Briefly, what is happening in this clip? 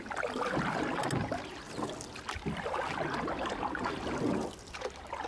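Water splashing and gurgling, with many small irregular clicks and knocks.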